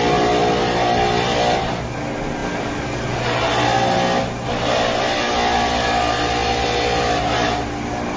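Walk-behind floor scrubbing machine running steadily, motor whine with the hiss of its brushes and suction, as it scrubs old wax off an oak hardwood floor. The hiss eases off for a moment a few times while the whine carries on.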